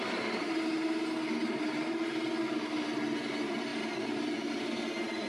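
Cordless 20-volt drill driving a 1.5-inch hole saw up through the bottom of a wall cabinet. The motor runs with a steady whine while the saw cuts, throwing out sawdust.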